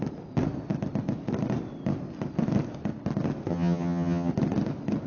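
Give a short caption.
Aerial firework shells bursting in a rapid, unbroken barrage of bangs overlaid with dense crackling.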